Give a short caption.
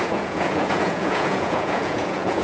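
Preserved Rotterdam tram 522 with its trailer running on street track, heard from inside: a steady rumble and rattle of the car body and wheels on the rails. A few sharp clicks sound along the way.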